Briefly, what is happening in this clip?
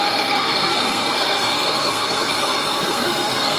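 Handheld gas torch burning with a steady hiss while it heats a steel bolt, brazing on copper-phosphorus rod to build up the bolt's diameter.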